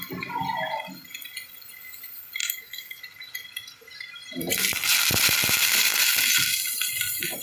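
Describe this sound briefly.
Water pouring into a pot of beef and broth.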